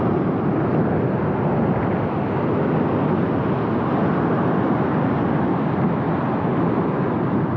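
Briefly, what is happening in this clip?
Steady rushing of wind and surf on the microphone on an exposed rocky shore.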